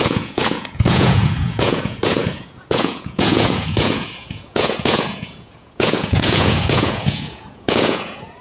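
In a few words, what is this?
fireworks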